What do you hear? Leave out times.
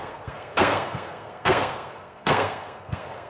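Gunfire.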